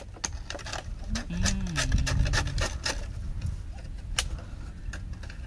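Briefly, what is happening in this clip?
Plastic bottles being handled while binding wire is threaded and twisted through holes in them.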